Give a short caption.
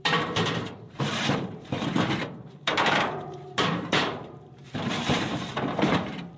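Metal grill cooking grates being lifted out and set down, clanking and scraping against the grill body in a run of ringing knocks.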